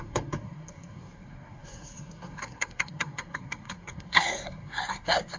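Cat meowing inside a top-loading washing machine drum. A loud meow falls in pitch about four seconds in and is followed by two shorter cries, after a run of light clicks.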